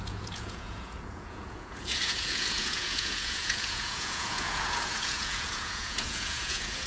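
Ham slices sizzling on a hot gas-grill griddle plate, the sizzle starting suddenly about two seconds in and holding steady, over a low steady rumble.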